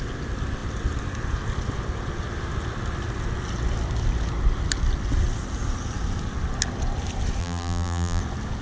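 Wind buffeting the microphone, a steady fluttering low rumble, with two sharp clicks a little past the middle, about two seconds apart.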